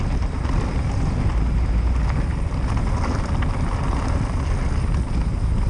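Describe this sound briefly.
Wind buffeting a GoPro microphone on a mountain bike descending a loose, rocky trail at speed, with tyres crunching over stones and the bike rattling in many quick knocks.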